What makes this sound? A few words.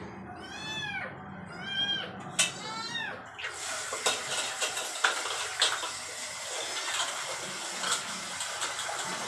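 kitten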